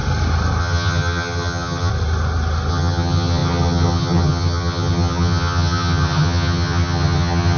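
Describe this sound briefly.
Freight train of loaded open hopper cars rolling past close by: a steady, loud rumble of wheels on rail.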